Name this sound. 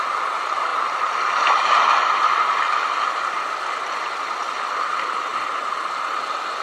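surf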